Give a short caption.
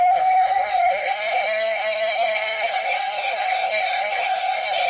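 Steam whistle of the Mount Washington Cog Railway's 0-2-2-0 cog steam locomotive #9 sounding a chord of several close tones.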